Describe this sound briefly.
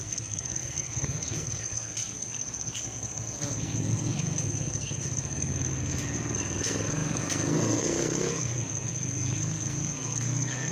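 A steady high-pitched insect trill of crickets, with a rooster crowing faintly a few times.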